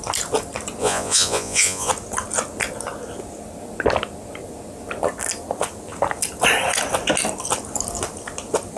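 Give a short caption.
Close-miked chewing of spicy kimchi fried rice with Spam: a dense, irregular run of wet mouth clicks and smacks.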